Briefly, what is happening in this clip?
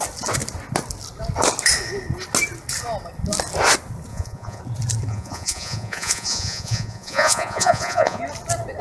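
Sharp knocks now and then.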